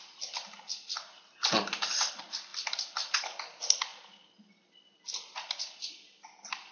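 Computer keyboard and mouse clicking: a rapid, irregular run of short taps and clicks, with one heavier knock about one and a half seconds in.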